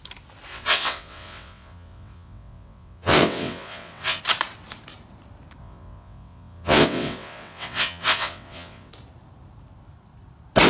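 M1917 Enfield bolt-action rifle firing three .30-06 shots, about four seconds apart. Between shots there are quick metallic clacks of the bolt being worked to eject the case and chamber the next round.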